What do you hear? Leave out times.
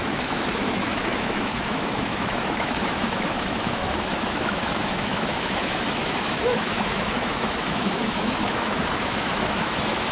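Steady rushing of running water.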